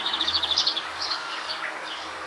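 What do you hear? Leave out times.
Songbirds singing.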